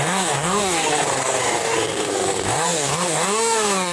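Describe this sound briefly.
Ported Husqvarna 550 XP Mark II two-stroke chainsaw running at high revs through firewood cuts, its pitch wavering quickly up and down under load.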